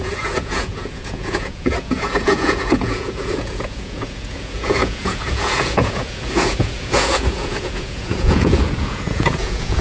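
Plastic A-pillar trim of a BMW F11 scraping and clicking as it is pushed and worked into place against the door seal, its clips being lined up with their holes. The handling goes on irregularly, with a few sharper knocks.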